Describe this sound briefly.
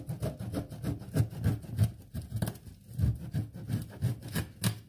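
A knife sawing and crunching through hard caramel rice-and-peanut brittle (gipang) in a metal tin on a wooden board, in rapid rasping strokes.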